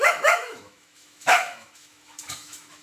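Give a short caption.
Several dogs play-fighting, barking and yapping in short bursts.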